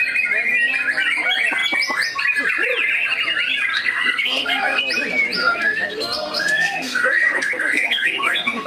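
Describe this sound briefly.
White-rumped shama (murai batu), a ten-month-old male, singing a fast, varied stream of whistles, trills and chirps without a break, with other birdsong overlapping it.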